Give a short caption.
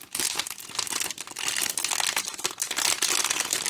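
Thin clear plastic bag of LEGO pieces crinkling in the hands as it is pulled open, an irregular run of crackles.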